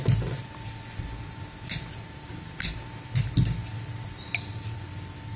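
Scattered sharp clicks and taps, about six in all, from hands folding and pressing dampened fabric and stiff interfacing on a table, over a faint steady hum.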